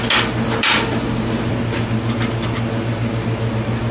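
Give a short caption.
Metal clanks and clinks of tools and engine parts being handled while the cylinder is worked off an ATV's single-cylinder engine.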